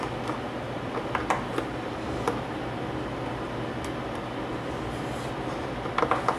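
Steady background hum with a few light taps and clicks from hands working a new foam surround onto a loudspeaker cone, a small cluster of them near the end.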